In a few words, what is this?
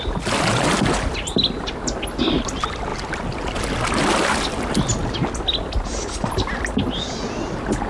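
kayak paddle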